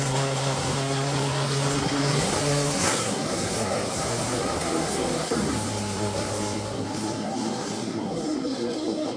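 Two Top Fuel dragsters' supercharged nitromethane V8s running at the starting line, then launching about three seconds in and racing away down the track, the sound slowly fading as they go.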